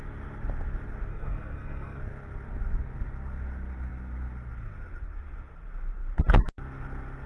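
Small fishing boat's engine running steadily at cruising speed, with water rushing along the hull. About six and a half seconds in there is a loud bump and a brief dropout, after which the engine hum is slightly higher.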